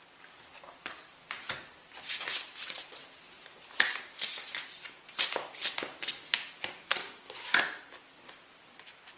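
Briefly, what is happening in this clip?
A tarot deck being shuffled by hand in several short runs of quick card clicks, with pauses between, as cards are drawn and laid down onto the spread.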